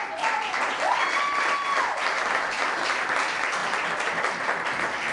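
Live comedy-club audience applauding steadily. A single cheer rises over the clapping about a second in.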